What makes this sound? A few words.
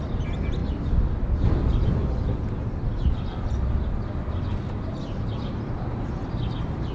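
chicken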